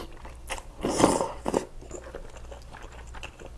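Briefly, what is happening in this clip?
Close-miked eating sounds.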